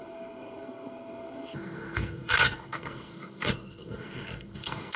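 Sharp clacks and clicks of a metal spring-loaded circuit-board holder as a small PCB is worked out of its jaws: about two seconds of quiet, then a handful of separate knocks, the loudest about two and a half seconds in.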